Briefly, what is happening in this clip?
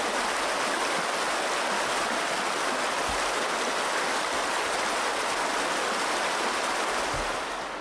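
Shallow river water flowing over a rocky bed, a steady rushing and babbling.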